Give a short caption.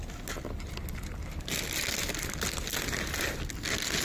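Cats crunching dry kibble from dishes close to the microphone: an irregular crackly chewing, louder in some stretches.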